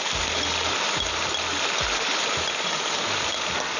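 Marinated chicken sizzling in a hot open pan with browned onions, stirred with a spoon that clinks sharply against the pan a few times.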